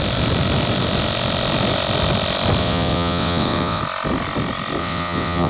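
Wind buffeting the microphone in gusts, over a faint steady mechanical hum.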